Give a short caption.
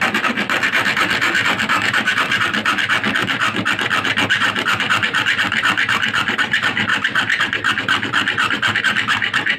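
Bare hacksaw blade held by hand, sawing back and forth in rapid short strokes through a rusted, seized screw in a washing machine's plastic body.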